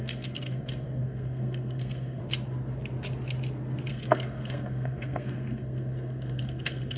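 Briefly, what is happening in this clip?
Small plastic clicks and taps of LEGO Technic pieces being handled and fitted together, scattered irregularly.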